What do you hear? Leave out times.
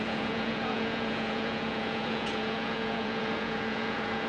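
Diesel engine of road-paving machinery running steadily at a constant speed, a continuous even drone with no revving.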